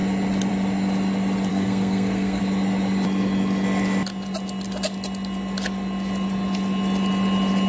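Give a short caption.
Steady hum of a freezer separator machine running. Scattered light clicks and scrapes come from a plastic separator card prying a frozen phone frame off its screen. The hum dips and comes back a few times.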